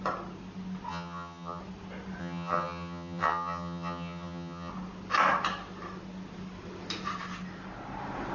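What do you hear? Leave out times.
Irregular metallic clicks, clinks and small knocks of a hand screwdriver and metal coat hooks being screwed onto a wooden hook board, with a few sharper knocks standing out.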